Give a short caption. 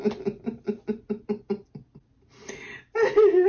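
A woman laughing.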